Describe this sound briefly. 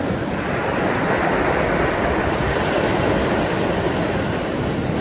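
Small surf breaking and washing up a sandy shore.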